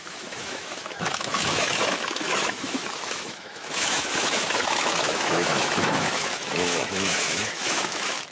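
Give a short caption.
Plastic trash bags and food packaging rustling and crinkling in rough bursts as trash in a dumpster is dug through by hand.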